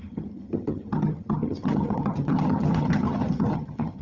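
Many apples dropping onto a hard surface and bouncing, making irregular knocks. The knocks start sparse, build to a dense clatter in the middle and thin out near the end. A faint steady low hum runs underneath.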